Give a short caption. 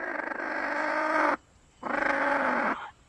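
Chickens calling.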